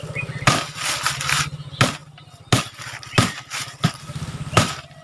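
Small axe chopping a freshly cut kevati tree branch into short pieces: eight sharp chops, about one every 0.7 seconds.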